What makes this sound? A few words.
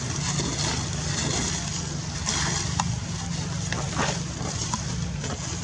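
ambient noise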